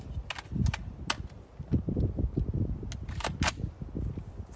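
Gunshots: a string of sharp cracks of varying loudness, the loudest about a second in and about three and a half seconds in.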